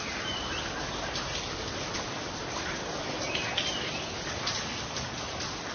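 Steady light rain with scattered drip ticks, and a few short bird chirps about half a second in and again around three and a half seconds in.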